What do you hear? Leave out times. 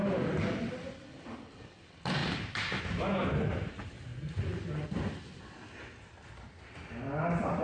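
Indistinct voices echoing in a large hall.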